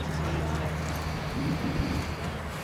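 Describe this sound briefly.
A horse's hoofbeats on a grass arena, over distant voices and a steady low hum.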